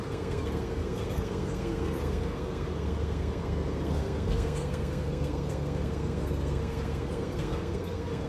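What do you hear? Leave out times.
Cabin noise of a 2005 Gillig Low Floor transit bus under way: steady engine and road noise with a constant whine, and small rattles here and there.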